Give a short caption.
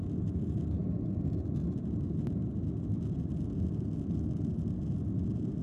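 Steady low rumble of a jet airliner's engines and cabin noise heard from inside the cabin while the plane moves along the ground, holding an even level without building up.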